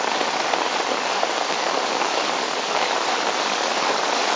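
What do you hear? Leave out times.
Heavy tropical rain falling steadily, with water pouring off roofs and splashing onto the ground.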